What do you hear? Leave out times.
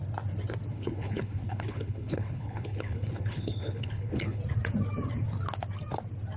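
Close-up biting and chewing of baked clay pot shards and slate pencil pieces: a long, irregular run of dry, sharp crunches and cracks over a steady low hum.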